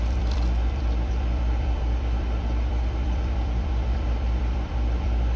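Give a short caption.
Steady low machine hum, unchanging throughout.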